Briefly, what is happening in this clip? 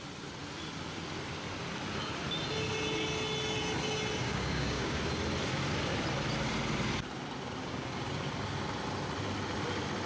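Rain and road traffic on a wet street: a steady hiss of rain and tyres.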